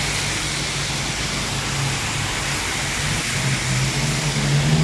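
A car driving past on a rain-soaked street, its engine and tyres growing louder near the end, over the steady noise of strong wind and heavy rain.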